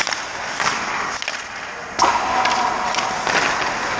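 Ice-hockey skates scraping on the ice, with sharp clacks of stick and puck. A loud crack comes about two seconds in, followed by a brief ringing tone.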